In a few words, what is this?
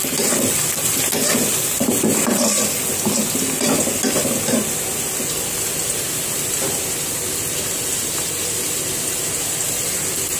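frying onions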